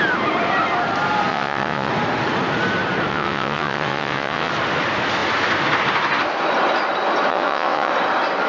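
Steel roller coaster train running along its track: a steady rumbling rush with high wavering squeals over it during the first few seconds, picked up by a camcorder's built-in microphone amid general park noise.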